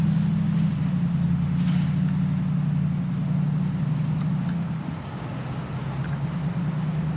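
A nearby engine running at a steady idle: a low, even hum that eases off slightly about two-thirds of the way through.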